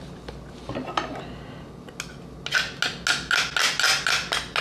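A metal spoon scraping pressed garlic off a garlic press. From about halfway through, a quick run of short, sharp scrapes comes at about four to five a second.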